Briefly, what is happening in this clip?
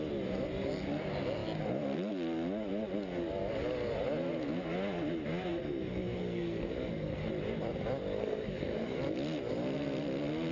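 Motocross bike engine heard from the rider's helmet, revving up and dropping back again and again as the rider accelerates and shifts through the gears, with wind noise on the microphone.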